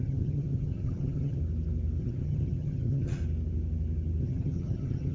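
Steady low electrical hum, with two faint, brief scratches of a mechanical pencil drawing lines on paper: one near the start and one about three seconds in.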